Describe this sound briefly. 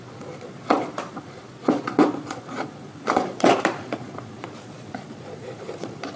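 Hands handling a homemade cardboard-box vending machine and a plastic container: a long string of sharp taps and knocks, with a few longer stretches of plastic and cardboard rustling.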